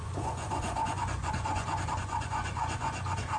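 Pencil shading on paper: faint, quick back-and-forth strokes of the lead, repeating several times a second, as the wing tips are darkened.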